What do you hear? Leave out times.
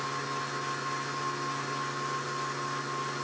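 Shopsmith lathe running at a steady speed, spinning a bowl while a cloth buffs wax onto it: a constant motor hum with a steady whine.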